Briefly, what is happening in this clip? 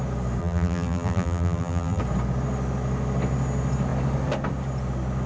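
Diesel engine of a Case N Series backhoe loader running steadily under load as the backhoe arm digs into a dirt bank, heard from the operator's seat, with scattered short knocks and clanks from the arm and bucket.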